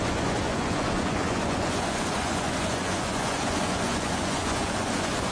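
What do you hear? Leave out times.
Steady rushing roar of jet aircraft in flight.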